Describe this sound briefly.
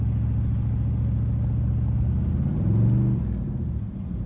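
1988 Camaro IROC-Z's L98 5.7-litre V8 running as the car drives along, heard from inside the cabin.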